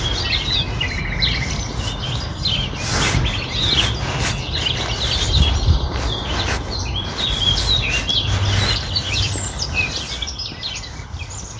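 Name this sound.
birds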